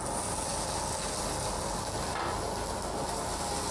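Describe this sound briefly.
Pork belly and beef sizzling steadily on the hot plate of a WMF tabletop grill.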